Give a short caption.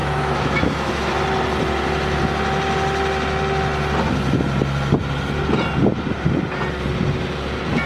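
Kubota diesel engine of a 2007 Bobcat S185 skid steer running steadily while the machine is driven.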